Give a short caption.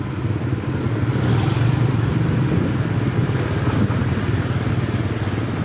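Motor scooter's engine running at a steady low drone while riding along a lane, with road noise.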